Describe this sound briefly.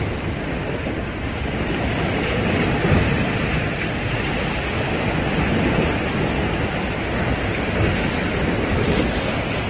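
Steady wash of sea surf on a rocky shore, with wind buffeting the microphone.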